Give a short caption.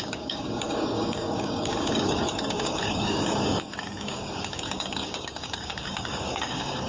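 An aerosol can of clear spray paint hissing: a short burst.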